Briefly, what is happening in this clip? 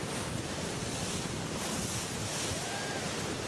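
Motorboat running at speed, its motor a steady whine over rushing water and wind on the microphone.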